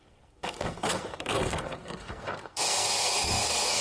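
Knocks and clatter of a steel rudder stock being handled against a fibreglass rudder. About three seconds in, an electric belt file sander starts running steadily, trimming the rudder's fibreglass.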